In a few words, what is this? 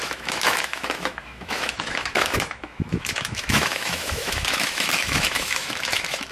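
plastic bag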